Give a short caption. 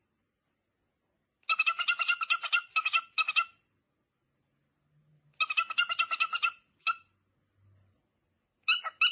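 A cockatiel chattering.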